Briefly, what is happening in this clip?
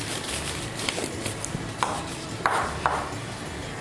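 A cook's disposable plastic gloves and hands working at a kitchen counter.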